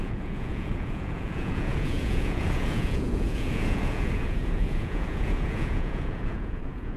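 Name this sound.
wind noise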